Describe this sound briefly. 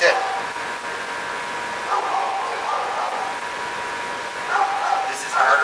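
A dog yipping and whining in short bursts, mixed with a man's distant, muffled voice, over a faint steady high hum.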